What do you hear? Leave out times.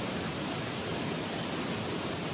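Steady rushing noise with no distinct tones.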